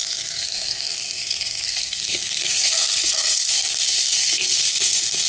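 Small onions (shallots) sizzling as they fry in hot coconut oil in a clay pot, stirred with a slotted metal spoon that makes light scraping ticks against the pot. The sizzle grows louder about two and a half seconds in.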